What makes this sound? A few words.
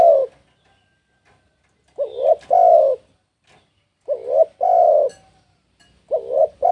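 dove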